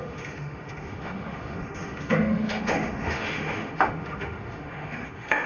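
Boots and hands knocking on the steel rungs and frame of a fire-tower ladder as someone climbs down it: irregular metallic clanks and creaks, the loudest knocks a little over one and a half seconds in, about three and a half seconds in and near the end.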